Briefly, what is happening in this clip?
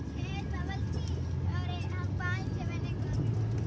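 Steady road and engine noise inside a moving car.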